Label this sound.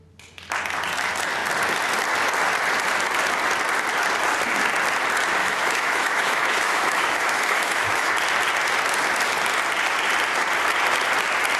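applause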